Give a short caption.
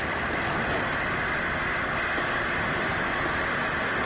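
Moped engine running steadily while riding, mixed with wind rushing over the microphone.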